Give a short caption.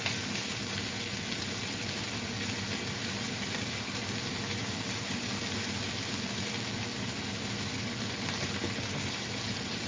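Mayao fish pieces frying in a little cooking oil in a nonstick wok: a steady sizzling hiss with scattered small crackles.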